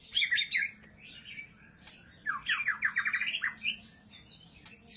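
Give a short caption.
White-rumped shama (murai batu) singing.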